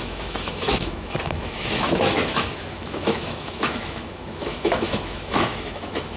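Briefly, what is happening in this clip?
Paper bag rustling and crinkling as a cat plays at it with a teaser.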